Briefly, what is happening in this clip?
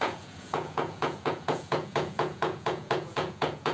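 Floor tile being bedded into wet mortar by knocking on it with the butt of a wooden tool handle.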